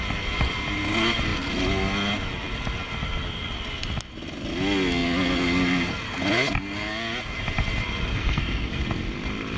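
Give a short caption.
Husqvarna TC125 two-stroke motocross bike being ridden hard on dirt, its revs climbing and dropping again and again as it accelerates and shifts, with wind rushing over the microphone.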